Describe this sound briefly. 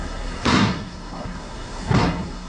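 Door sounds: a few soft knocks.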